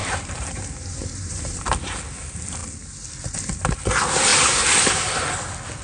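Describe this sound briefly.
Hands squeezing and crumbling damp cement in a plastic tub.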